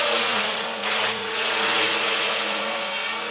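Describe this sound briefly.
Align T-Rex 450 Sport electric RC helicopter in flight: a steady whine from its motor and gears with rotor noise, the pitch repeatedly dipping and recovering as it manoeuvres.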